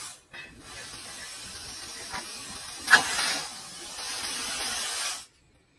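Red-hot edge of a spring-steel kitchen-knife blade being quenched in water, hissing steadily as the water flashes to steam, with a sharper sputter about three seconds in. The hiss cuts off suddenly about a second before the end.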